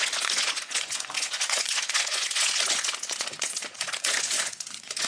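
Foil blind-box bag crinkling and crackling as hands work it open.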